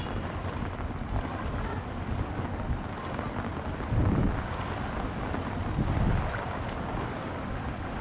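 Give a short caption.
Footsteps wading through flood water on a street, each step sloshing, over a steady hiss of rain on the water and wind buffeting the microphone.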